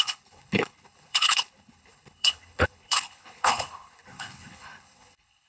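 A metal spoon clinking sharply against crockery about five times as dressing is spooned over a salad, then softer scraping and rustling that stops about five seconds in.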